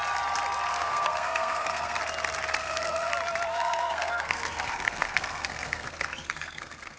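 Large audience applauding and cheering, dense clapping with many overlapping shouts and whoops, cutting off suddenly near the end.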